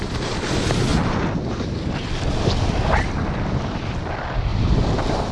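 Wind buffeting an arm-mounted action camera's microphone as a snowboard rides down the slope, a loud rumbling rush that swells and eases, with the board hissing and scraping over the snow.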